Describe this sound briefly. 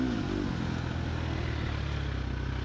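KTM 250 XC-F four-stroke single-cylinder dirt bike engine revving up and dropping back again and again as the rider works the throttle and shifts gears while racing.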